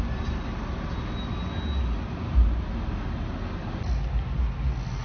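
Virginia Railway Express commuter train going by: a steady low rumble with uneven heavy low thumps.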